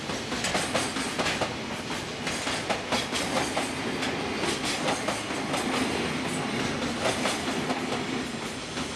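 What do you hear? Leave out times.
Loaded container flatcars of a long freight train passing at speed, the wheels clattering steadily over the rail joints in a continuous clickety-clack.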